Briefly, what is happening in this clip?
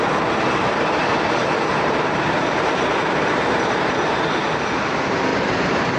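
Jet airliner engines running, a steady loud rushing noise with a faint high whine that holds level throughout.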